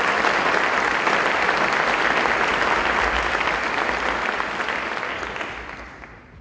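Concert-hall audience applauding to welcome the conductor to the podium. The clapping is loud and dense, then dies away in the last couple of seconds.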